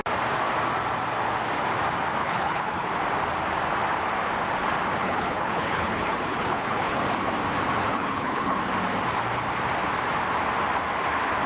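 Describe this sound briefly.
Steady freeway traffic noise: tyres and engines of many cars passing at speed, an even rush with no single engine standing out. It breaks sharply a few times, where separate recordings are joined.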